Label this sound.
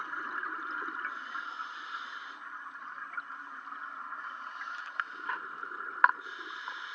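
scuba regulator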